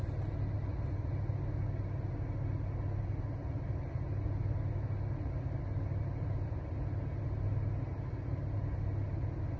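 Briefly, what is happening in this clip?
Steady low hum of a car's running engine, heard from inside the cabin.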